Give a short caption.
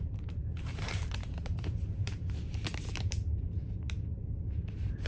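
Thin plastic packaging of a toothbrush amenity set crinkling as it is handled, with irregular crackles throughout, over a steady low hum.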